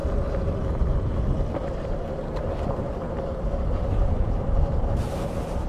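Motorcycle engine running steadily under way on a rough dirt road, with a continuous low rumble of road and wind noise on the microphone. There is a brief rise in hiss about five seconds in.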